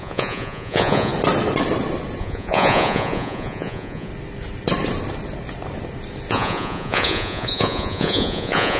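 Badminton doubles rally: rackets hitting the shuttlecock with sharp smacks every second or two, echoing in a large hall, with lighter knocks of footwork in between and a couple of short high squeaks.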